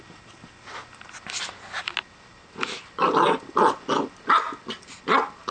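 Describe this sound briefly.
Pembroke Welsh Corgi puppy barking.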